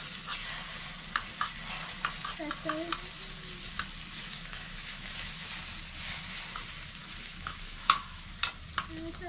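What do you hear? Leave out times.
Food sizzling in a pan on a small gas burner while a metal spoon stirs it, scraping and tapping against the pan.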